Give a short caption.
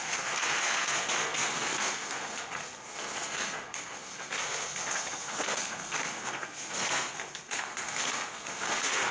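Large paper plan sheets rustling and crinkling as they are handled and turned over, in many short swishes and crackles of uneven loudness.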